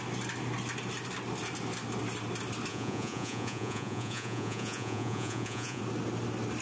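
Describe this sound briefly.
Turbocharged Mahindra Arjun Novo 605 tractor diesel engine running steadily under load as it drives a straw reaper through wheat stubble.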